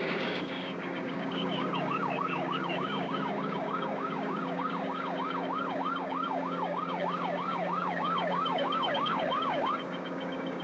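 Police car siren yelping: fast rising-and-falling sweeps, about three a second. They start about one and a half seconds in and stop near the end, over a steady low hum.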